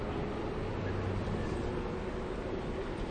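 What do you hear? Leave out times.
Riding a scooter: steady wind rush on the microphone and rolling road noise, with a faint motor whine that slowly rises and falls in pitch.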